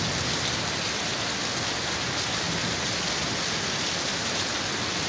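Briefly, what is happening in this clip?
Heavy rain pouring steadily onto a street, with low thunder rumbling now and then.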